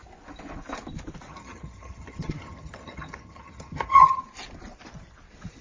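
A dog gives one short, loud yelp about three and a half seconds in, over footsteps on dirt and the rustle of a plastic bag.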